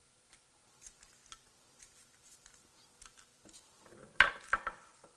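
Crisp mini phyllo pastry cups being picked up and set down on a ceramic platter: quiet light clicks and taps, with a sharper run of several clicks about four seconds in.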